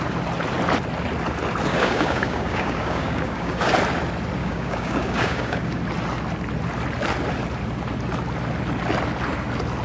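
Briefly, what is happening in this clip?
A cargo ship passing close, its bow wave rushing and splashing, with irregular louder slaps of water over a steady low engine hum.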